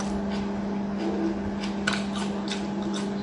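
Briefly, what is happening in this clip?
Fingers mixing rice with pea and potato curry on a steel plate and the mouthfuls being eaten: wet squishing with scattered small clicks and smacks. A steady low hum runs underneath.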